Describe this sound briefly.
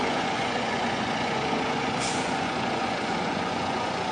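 Fire engine's diesel running steadily.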